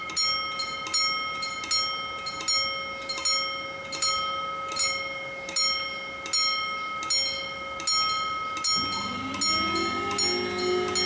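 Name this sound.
level crossing bell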